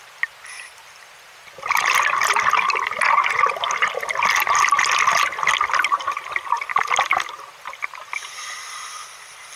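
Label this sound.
diver bubbles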